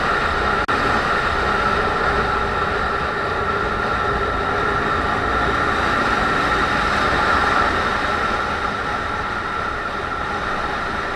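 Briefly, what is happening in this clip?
Honda MSX125's small single-cylinder four-stroke engine running under way, mixed with steady wind rush over the camera.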